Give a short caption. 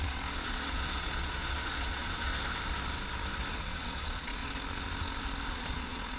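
Briggs & Stratton LO206 four-stroke kart engine running hard at racing pace, heard from on board the kart.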